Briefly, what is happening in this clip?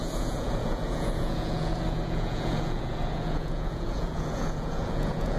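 Steady engine and road noise heard from inside the cabin of a moving car.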